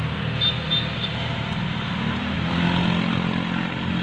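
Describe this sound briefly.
Rain and road traffic on a wet street: a steady hiss.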